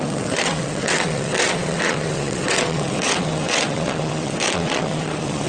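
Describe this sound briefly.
Scania truck's diesel engine running steadily at low revs, a constant low hum.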